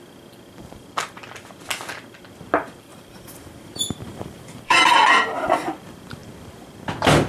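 A glass mixing bowl with a spoon in it is set into an over-the-range microwave oven and the door is worked: a few light knocks and clinks, then a louder clatter about five seconds in, and a last knock near the end.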